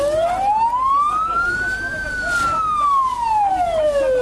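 Emergency vehicle siren in a slow wail: its pitch climbs for about two and a half seconds and falls back down, one full rise and fall.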